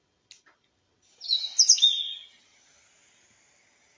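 A bird chirping: a quick run of high whistled notes with fast pitch slides, starting about one and a half seconds in and lasting about a second, after a faint click.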